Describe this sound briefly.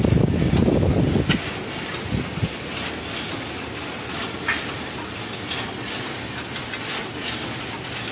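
Biscuit feeding system and flow-wrapping machine running: a steady mechanical clatter with frequent sharp clicks and clinks.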